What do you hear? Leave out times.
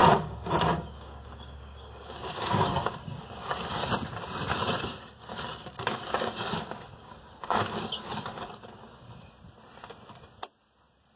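Irregular rustling and knocks from a handheld camera being moved and handled.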